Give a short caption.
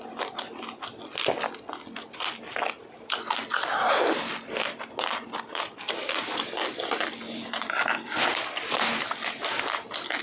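Close-up chewing and crunching of a mouthful of sesame seeds and passionfruit: a dense, irregular run of sharp crackles.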